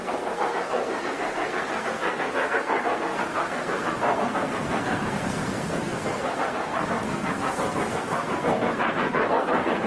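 Steam locomotive working a freight train: a steady stream of exhaust beats blending into a rumbling rush.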